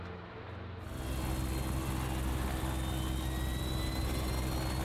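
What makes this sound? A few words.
jet turbine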